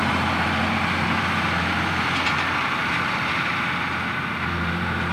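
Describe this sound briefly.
John Deere 6150R tractor's six-cylinder diesel engine running steadily under load while pulling a five-furrow semi-mounted plough through the soil.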